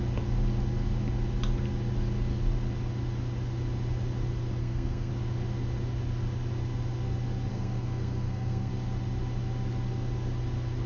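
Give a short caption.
CPU cooler fan whirring away with the overclocked Intel Core i7 950 at full load during a render benchmark: a faint, steady hum.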